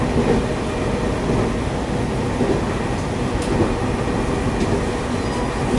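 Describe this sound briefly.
Taiwan Railways EMU800 electric commuter train heard from inside the car while running at speed: a steady rumble of wheels on rail under a constant hum, with scattered clicks.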